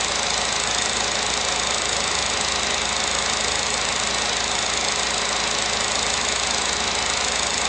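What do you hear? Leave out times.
16mm film projector running: a steady mechanical whir and clatter that does not change.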